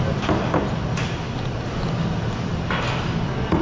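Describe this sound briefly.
Espresso-bar work sounds: a paper cup pulled from a stack and set down, and a steel milk pitcher handled, giving scattered clicks and knocks.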